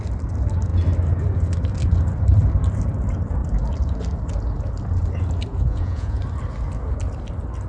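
Kittens eating dry kibble and wet cat food, with many small, irregular crunching and smacking clicks.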